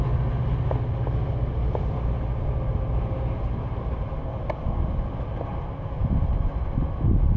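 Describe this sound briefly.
Metra commuter train of bilevel coaches rolling past close by: a steady low rumble with scattered clicks and knocks from the wheels and running gear.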